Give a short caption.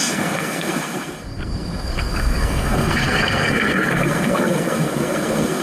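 Scuba diver's regulator breathing, heard underwater.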